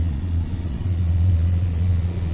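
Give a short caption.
Low engine rumble of a road vehicle, steady in pitch and slowly getting louder.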